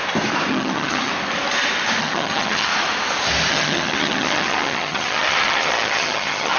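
Ice hockey warm-up: a steady wash of rink noise from skates on ice and pucks, with one dull thump about three and a half seconds in as a puck is shot.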